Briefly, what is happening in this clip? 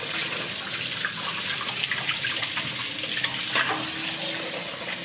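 Kitchen faucet running into a stainless steel bowl of crab shells, rinsing the salty seasoning off them.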